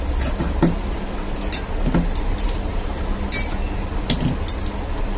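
Scattered light clinks and taps on a steel plate as food is scooped and scraped up by hand, about half a dozen over a few seconds, with a low steady hum underneath.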